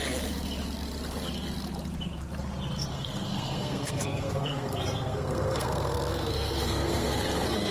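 Twin propeller engines of a low-flying airplane droning steadily, growing slowly louder as it approaches over the water.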